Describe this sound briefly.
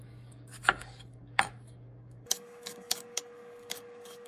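Chef's knife slicing bell peppers on a cutting board: irregular sharp clicks as the blade cuts through and strikes the board. A faint steady hum runs underneath.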